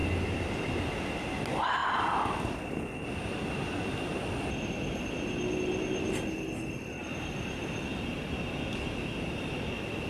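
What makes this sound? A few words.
macaw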